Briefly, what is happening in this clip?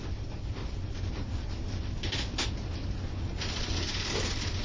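Cab noise of an EP07 electric locomotive running along the line.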